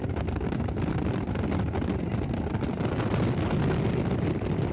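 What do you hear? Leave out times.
Fireworks finale.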